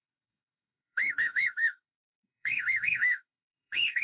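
A man whistling with his fingers to his lips, imitating the four-note call of the Indian cuckoo, the 'kaafal paako' bird. Two phrases of four rising-and-falling notes come about a second apart, and a third phrase begins near the end.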